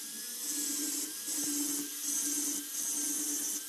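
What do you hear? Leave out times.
Electric angle grinder running with a high whine, its disc grinding the steel face of a hammer head and throwing sparks.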